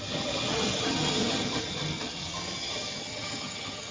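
Electric tattoo machine buzzing steadily while it works, fading in over the first half second.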